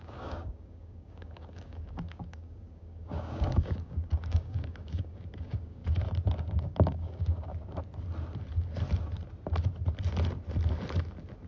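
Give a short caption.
A strawberry mochi's wrapper and bag crinkling and rustling as they are handled and opened, with many small clicks and taps.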